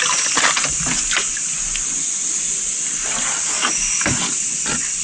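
Steady high-pitched chorus of night insects, with a few small splashes and knocks as hands work through roots and stones in shallow stream water.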